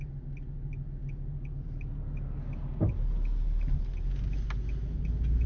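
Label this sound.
car engine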